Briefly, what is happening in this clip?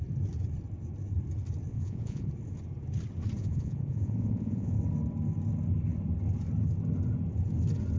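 Car driving along a road: a steady low rumble of engine and tyre noise.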